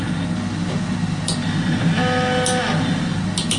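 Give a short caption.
Computer mouse clicking irregularly, a dozen or more sharp single clicks, over a low steady hum.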